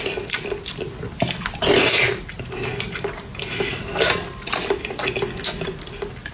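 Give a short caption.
Close-miked eating sounds: wet chewing and mouth clicks on hard-boiled eggs, broken by several loud slurps of chili broth from a spoon.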